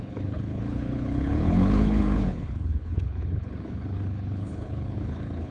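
Engine of a vehicle towing a sled on a rope over snow, running steadily and revving up and back down about two seconds in.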